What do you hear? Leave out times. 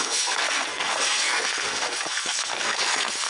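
Skis crunching and swishing through deep snow in steady strides, with a few sharp clicks.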